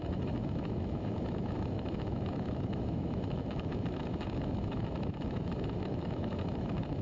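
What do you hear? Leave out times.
Motor scooter riding steadily at road speed, heard from a camera on its fairing: heavy wind rushing over the microphone with the engine running underneath.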